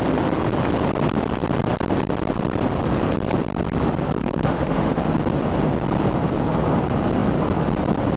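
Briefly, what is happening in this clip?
Loud, steady wind and road roar inside a car's cabin at very high autobahn speed.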